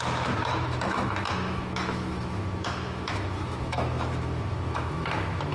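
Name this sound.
metal parts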